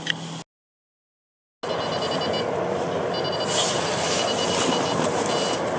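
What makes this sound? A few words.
ambient noise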